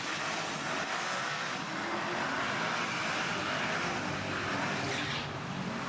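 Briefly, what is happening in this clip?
Holden VZ Calais 6.0-litre V8 doing a burnout.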